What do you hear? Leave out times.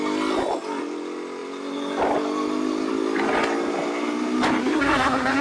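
KTM RC single-cylinder motorcycle engine accelerating through the gears, its pitch climbing and dropping back with each shift.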